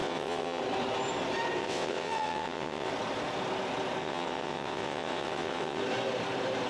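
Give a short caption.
Diesel semi-truck engine running steadily at low speed.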